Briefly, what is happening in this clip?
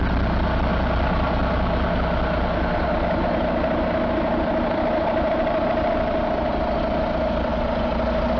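2012 Volvo D13 inline-six diesel engine idling steadily, heard up close.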